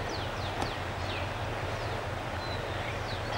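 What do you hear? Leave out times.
Steady rushing of a rocky mountain creek, with small birds chirping over it in many quick, high, downward-sliding notes.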